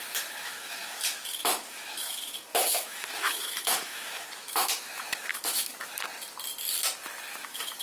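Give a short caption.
Pull-string toy mouse's wind-up mechanism chattering in several short spells as a puppy pulls its string, amid scattered clicks and knocks.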